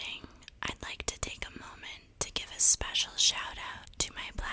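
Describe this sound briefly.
A woman whispering softly in short phrases, with small clicks between them.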